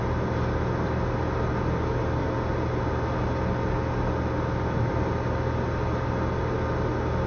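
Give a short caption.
Steady low hum with an even background hiss, unchanging throughout.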